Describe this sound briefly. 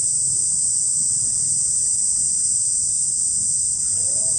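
A dense chorus of insects buzzing steadily at a high pitch.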